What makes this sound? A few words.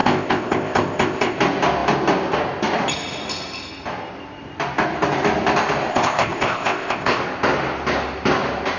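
hammer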